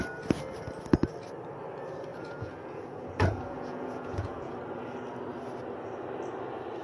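A few scattered knocks and taps: one just after the start with a short ring, another soon after, two close together about a second and a third in, and a heavier thump about three seconds in, over a steady background hiss with no rhythm.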